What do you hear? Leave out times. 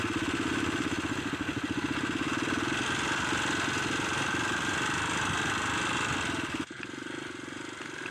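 Dirt bike engine running under throttle while riding a dirt trail.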